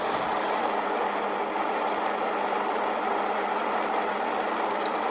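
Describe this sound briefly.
Steady, loud static hiss of heavily amplified background noise, with a few faint short clicks.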